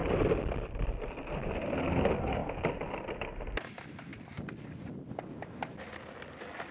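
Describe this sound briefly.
Skateboard wheels rolling on a rough concrete street, with repeated sharp pops and clacks of the board during flatground flip tricks.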